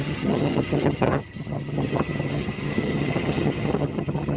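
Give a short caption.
Wind buffeting the microphone of a moving electric bike, mixed with road noise.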